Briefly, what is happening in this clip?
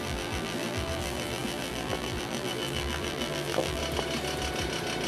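Home cotton candy machine running: its small motor spins the heated sugar head with a steady hum and a fast, even flutter.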